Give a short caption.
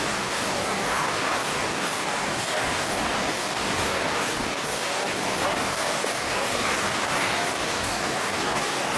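Outdoor ambience.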